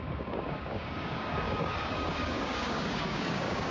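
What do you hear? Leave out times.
Airbus A380's four jet engines at go-around thrust as it passes low overhead.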